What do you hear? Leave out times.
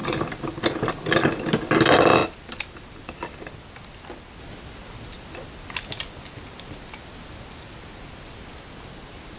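A bundle of metal crochet hooks with plastic grips rattling and clinking against each other as they are handled and sorted by hand.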